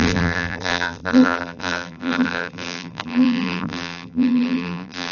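A woman gasping and whimpering in distress. Sharp breathy gasps alternate with short moans that fall in pitch, about once a second.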